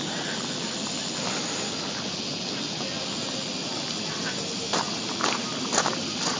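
Cicadas droning steadily in a high, even buzz. A few short clicks and knocks come in the last two seconds.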